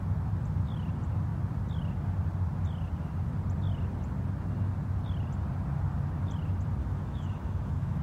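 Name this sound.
bird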